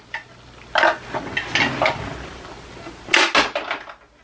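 Elastic-powered Toys"R"Us Pets Kannon ball launcher, a plastic tube, being loaded and primed with a small box, giving soft rustling and scraping, then firing with a single sharp snap a little past three seconds in.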